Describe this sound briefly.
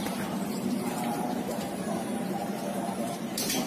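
Doves cooing repeatedly in the background.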